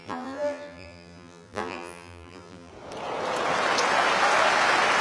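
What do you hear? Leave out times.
Tennis rally on a hard court.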